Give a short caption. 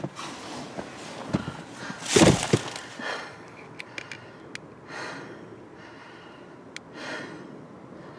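A string of irregular knocks, clicks and rustling.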